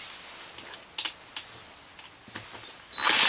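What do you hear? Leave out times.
Cordless impact driver backing out screws from an electric unicycle's casing.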